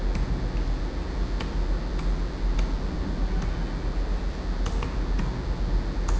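Computer keyboard keystrokes, about nine sharp separate clicks at an uneven pace, as lines of code are copied and pasted with keyboard shortcuts and Enter, over a low steady electrical hum.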